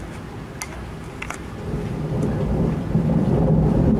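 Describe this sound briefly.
Thunder rumbling over steady rain.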